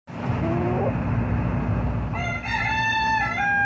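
A rooster crows: one long held crow that begins about two and a half seconds in and steps down slightly in pitch near the end, after a short faint call near the start.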